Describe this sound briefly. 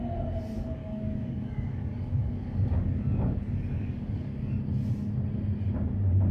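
Tram running along its rails, heard from inside the car: a steady low rumble of wheels and traction motors.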